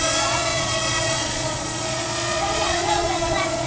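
Parrot Rolling Spider minidrone's four small electric motors and propellers whining as it hovers, a steady pitched buzz that wavers slightly in pitch as the motors adjust.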